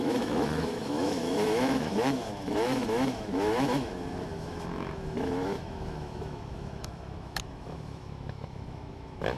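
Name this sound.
motorcycle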